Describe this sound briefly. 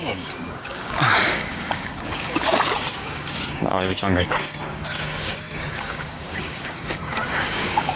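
A hooked fish splashing at the surface as it is drawn over a landing net and lifted out of the water, with scattered splashes and drips.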